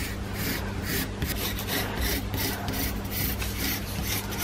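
Pencil drawing around a paper template on corrugated cardboard: a faint run of short scratching strokes of the lead on the card.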